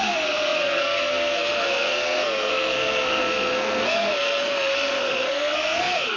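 FPV racing quadcopter's four brushless motors (ZMX V3 2206 2300kv) spinning 5x4x4 three-blade props, heard through a camera mounted on the quad: a loud, steady buzzing whine whose pitch rises briefly with a few throttle blips. Near the end the pitch drops sharply as the throttle comes off for landing.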